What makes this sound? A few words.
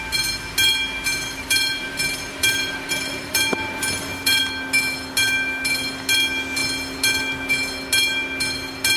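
crossing bell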